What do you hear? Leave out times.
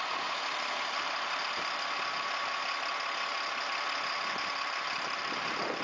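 American LaFrance Metropolitan fire engine's diesel engine idling steadily.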